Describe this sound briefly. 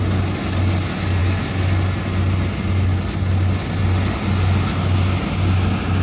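Kubota combine harvester's diesel engine running under load while it cuts and threshes rice: a steady low drone.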